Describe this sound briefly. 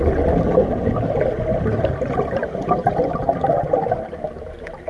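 Scuba divers' exhaled air bubbling out of their regulators, heard underwater.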